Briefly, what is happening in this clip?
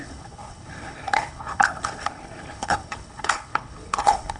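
Sharp plastic clicks and taps, about a dozen at irregular intervals, as fingers press and work a Mercedes-Benz W204 centre wheel cap into the alloy wheel's hub bore while it is not yet seated flush.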